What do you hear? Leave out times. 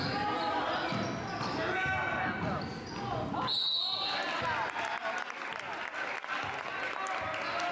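Basketball game on a gym hardwood court: the ball bouncing, with voices calling out around the court in the echoing gym.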